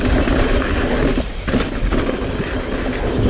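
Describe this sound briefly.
Mountain bike rolling down a dusty dirt trail: tyres on loose dirt and gravel and the bike rattling over bumps, with a few sharp knocks.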